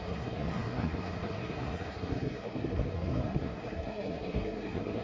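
Airbus A320neo's CFM LEAP-1A turbofan engines running at taxi idle as the airliner rolls along the taxiway. It is a steady jet hum with a held mid-pitched tone that grows stronger about halfway through.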